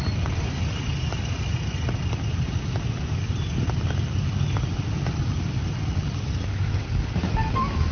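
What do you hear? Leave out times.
Street traffic: motor vehicles running and passing in a steady low rumble.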